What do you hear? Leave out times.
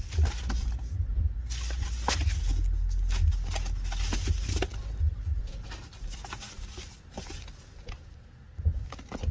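A chinchilla scuffling and rustling about, with irregular light taps and scratchy sounds as it moves in and around a metal pan of bath dust, over low thumps and rumble.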